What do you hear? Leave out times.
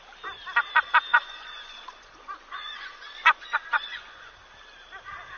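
Water birds calling over and over.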